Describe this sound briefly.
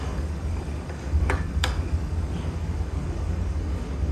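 A steel spoon clinking against a glass mixing bowl while stirring dry flour: a few sharp, separate clinks.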